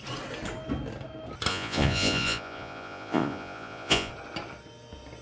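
Claw machine's crane motor running as the claw drops. The claw grabs a plastic crate with a loud rattling clatter, then lifts it with a few sharp knocks of plastic against the claw and the prizes.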